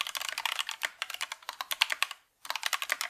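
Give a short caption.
Fast typing on a GK61 60% keyboard fitted with stock, unlubed Thic Thock Marshmallow linear switches (nylon housing, POM stem, progressive spring): a dense run of keystroke clacks, broken by a few short pauses. The typist hears it as a hollow sound with a bit of spring ping, which he puts down to the stock switches and the hollow GK61 case.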